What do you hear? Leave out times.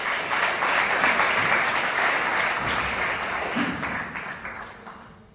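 Audience applauding.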